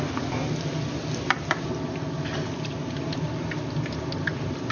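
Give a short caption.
Twigim (Korean battered fritters) deep-frying in oil: a steady sizzle with scattered sharp pops, over a steady low hum.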